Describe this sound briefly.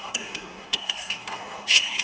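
A tennis rally on a hard court.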